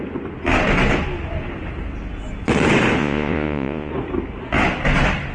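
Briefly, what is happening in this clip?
Fireworks aerial shells bursting in a steady rhythm.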